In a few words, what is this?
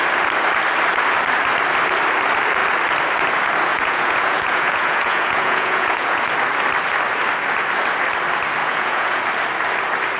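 audience applause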